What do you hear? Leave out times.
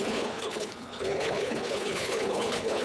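Multi-head weigher running on small packets of snacks.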